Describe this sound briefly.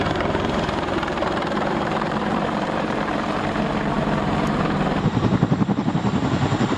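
Military helicopters flying past. First an AH-64 Apache attack helicopter, a steady rotor and turbine drone with a whine.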